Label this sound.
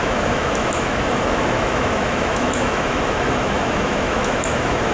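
computer mouse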